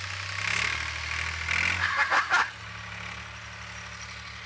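Tractor engine running steadily with a low hum. Loud short noisy bursts sound over it about a second in and again around two seconds in, after which the engine carries on more quietly.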